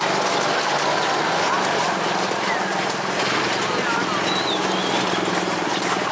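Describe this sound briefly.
Horse's hooves beating on the sand arena footing at a trot, over steady outdoor background noise.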